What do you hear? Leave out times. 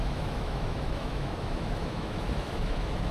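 Wind buffeting the microphone over a steady rush of choppy water.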